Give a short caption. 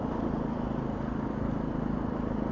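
Benelli TNT 125's single-cylinder engine running steadily while the motorcycle is ridden along, with no changes in pitch.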